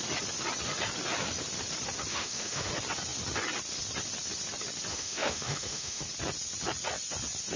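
Hands squishing and turning raw chicken pieces in a thick spice paste in a pot, giving a string of soft, irregular wet squelches over a steady hiss.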